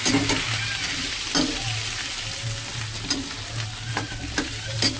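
Boiled potato pieces sizzling in hot oil in a steel kadai, with a metal spoon knocking and scraping against the pan about seven times at uneven intervals as they are stirred. The sizzle eases a little toward the end.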